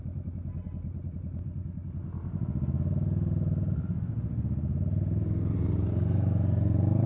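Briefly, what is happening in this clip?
Kawasaki motorcycle engine idling with an even pulse, heard from the rider's seat.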